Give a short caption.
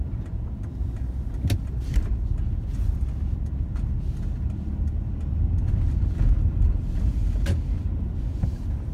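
Car engine and road noise heard from inside the cabin: a low steady hum while idling.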